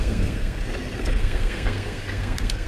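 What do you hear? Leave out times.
Wind buffeting the camera microphone over the rumble and crunch of mountain bike tyres rolling fast on a dry dirt and gravel trail, with a few light clicks and rattles from the bike.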